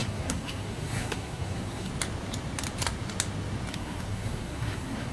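A louder sharp clack right at the start, then faint scattered small clicks and ticks of a precision screwdriver bit seating in and turning the tiny screws that hold a GoPro Hero5 Session's circuit board.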